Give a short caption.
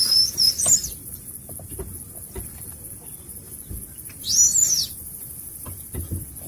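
Wild bird calls.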